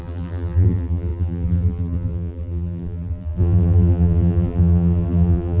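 Road noise of a car driving along a highway: a steady low rumble of tyres and engine that gets louder a little over halfway through.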